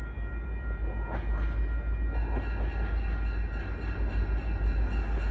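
An approaching MBTA commuter rail train, heard before it comes into view, getting slowly louder over a constant deep rumble, with several steady high tones coming in about two seconds in.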